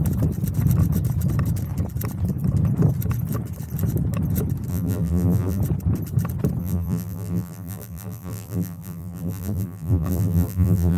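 Hoofbeats of a ridden Japanese native horse on a dirt track, a run of clip-clop steps.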